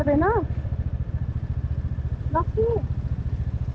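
Motorcycle engine running at idle, a steady low pulsing with an even beat, and brief bits of a voice at the start and again about two and a half seconds in.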